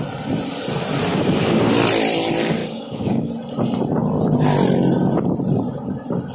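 Small motorcycle engine running while riding along, its engine note shifting with the throttle about one and a half seconds in.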